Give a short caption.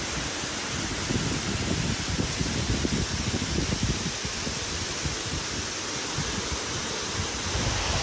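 A mountain waterfall's steady rush of water falling over rock.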